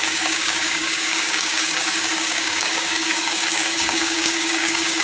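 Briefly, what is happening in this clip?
Noodles and vegetables sizzling steadily in a frying pan as a sauce slurry is poured in and scraped from the bowl with a spatula.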